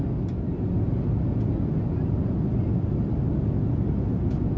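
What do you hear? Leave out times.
Steady cabin noise of a Boeing 787-8 in flight: an even, low rush of engine and airflow noise, with a few faint clicks.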